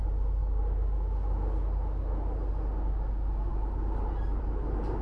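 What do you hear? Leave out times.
Steady low rumble and hum of a Delhi Metro train running at speed, heard from inside the passenger car.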